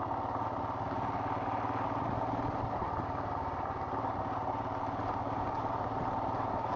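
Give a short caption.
Royal Enfield Himalayan's single-cylinder engine running at a steady pace while riding over a loose gravel track, with scattered clicks of stones and gravel under the tyres.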